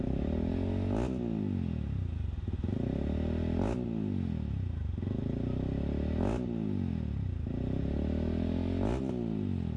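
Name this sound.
motorcycle exhaust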